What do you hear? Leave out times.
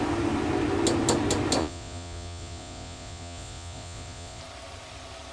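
Besan-coated okra strips deep-frying in hot oil in a steel kadai on high flame, a steady sizzle of bubbling oil.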